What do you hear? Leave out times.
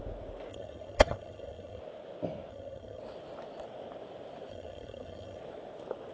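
Honda NC700's parallel-twin engine running at low speed.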